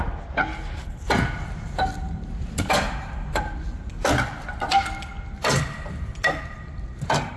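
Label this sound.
hammer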